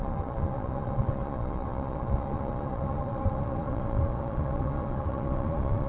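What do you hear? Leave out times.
Ariel Rider Kepler e-bike's hub motor running under power at a steady cruising speed, giving a steady whine of several pitches over a rough rumble of wind on the microphone and tyres on the road.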